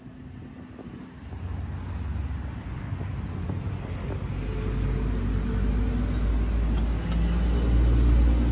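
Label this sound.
car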